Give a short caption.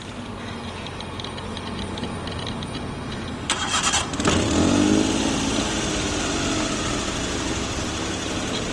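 Steady jet engine noise from a Boeing 777 taxiing after landing.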